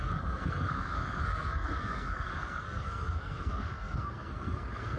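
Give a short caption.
A large flock of crows cawing all at once, the many overlapping calls merging into a continuous din, over a steady low rumble.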